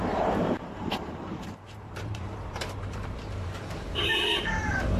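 Light clicks and knocks of hands handling a washing machine's plastic control panel and its wiring, with one short animal call about four seconds in.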